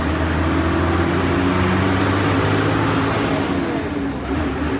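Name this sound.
bus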